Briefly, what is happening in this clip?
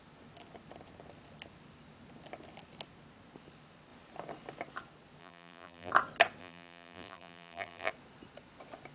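Dwarf hamster scrabbling and gnawing on small wooden logs: scattered soft clicks and scratches of claws and teeth, with a handful of louder clusters spread through.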